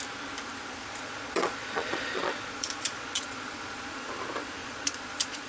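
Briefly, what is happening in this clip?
Scattered light clicks and taps of Beyblade Burst spinning-top parts (plastic layer, metal forge disc, driver) being handled and fitted together by hand.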